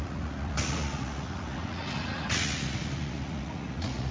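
Sharp slaps of a volleyball being struck, three times about a second and a half apart, over a steady low rumble.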